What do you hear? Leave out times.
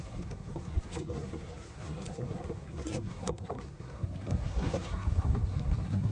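Wind buffeting the microphone, with water slapping and splashing against the hull of a Hobie Mirage Adventure Island sailing kayak under way on choppy water.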